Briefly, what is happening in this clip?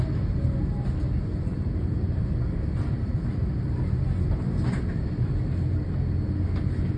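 Steady low rumble of an airliner being towed across the apron by a pushback tug, with a few faint clicks.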